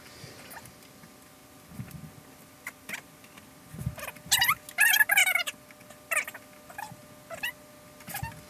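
Scattered clicks and knocks of RCA audio/video cables and a Y splitter being handled and plugged into a TV. About four seconds in comes a short run of high, wavering squeaks, the loudest sound here.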